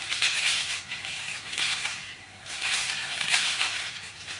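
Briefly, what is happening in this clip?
Small foil instant-noodle seasoning sachet being crinkled and squeezed open by hand.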